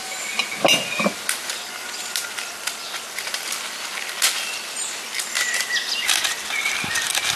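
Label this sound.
knocks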